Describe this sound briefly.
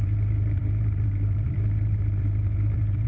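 MTD snow blower's 5 hp engine running steadily close by.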